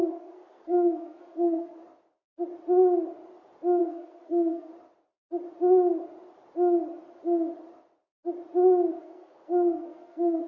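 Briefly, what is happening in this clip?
Small owl hooting.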